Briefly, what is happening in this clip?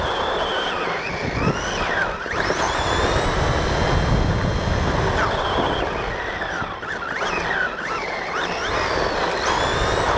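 Team Associated RC10B4.2 electric buggy driving on tarmac.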